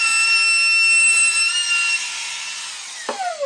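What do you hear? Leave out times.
DeWalt compact router running with a steady high whine as it cuts along the edge of a wooden rail.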